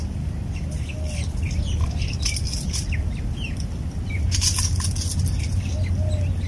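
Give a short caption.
Steady wind rumble on the microphone with faint scattered bird chirps, over small snips, ticks and scrapes of a blade cutting open a barracuda's belly.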